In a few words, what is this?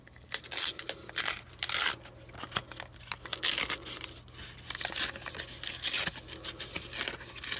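card pack wrapper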